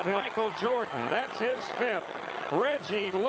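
Old TV basketball broadcast sound: a play-by-play commentator talking over a steady background of arena crowd noise, at low volume.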